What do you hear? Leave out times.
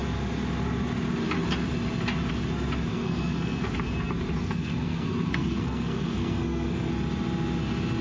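Excavator's diesel engine running steadily under load, heard from inside the cab, while the bucket digs a trench in dirt. Occasional short knocks from the machine and bucket.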